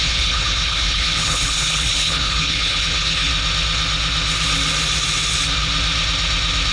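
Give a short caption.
A 2x72 belt grinder runs steadily while a small metal bracket is pressed against the belt again and again, each pass a short burst of grinding.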